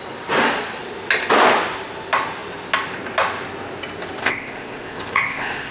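Sharp metallic clicks and clinks, irregular, about one every half second, with two short scraping sounds near the start: hand tools and bolts being handled while the shipping caging bolts are taken out of a Solo self-adjusting truck clutch.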